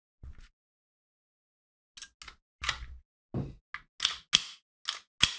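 Sharp metallic clicks and clacks of a Hi-Capa 2011 airsoft pistol being handled as it is put back together: a faint knock, then about a dozen quick clacks of parts snapping into place and being worked, coming two to three a second near the end.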